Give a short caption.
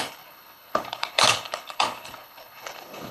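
Stiff clear plastic packaging snapping and crackling as a battery charger is worked out of its box.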